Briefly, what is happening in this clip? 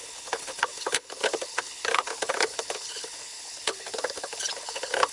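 Scratchy rustling and light clicks of a push broom sweeping across insulation and plywood.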